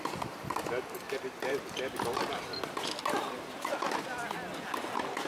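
Tennis rackets striking balls, with the balls bouncing on the grass court: a string of sharp pops of varying loudness, about one to two a second.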